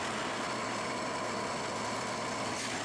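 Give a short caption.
Metal lathe running at slow speed under power feed while a pinch-type knurling tool's two opposed rollers press a diamond knurl into a one-inch bar: a steady mechanical whir with faint steady high tones.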